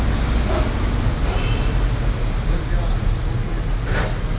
Zhongshan E. Rd., Sihu Township - at the intersection
The main lively area of the village, traffic Sound, Bird sound
Yunlin County, Taiwan, 8 May 2018